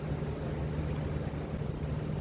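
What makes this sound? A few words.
machine hum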